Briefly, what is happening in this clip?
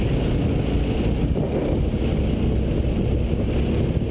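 Kart engines running hard during a race, the onboard kart's own engine mixed with those of karts close ahead, with a steady rush of wind and tyre noise.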